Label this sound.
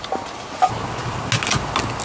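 handling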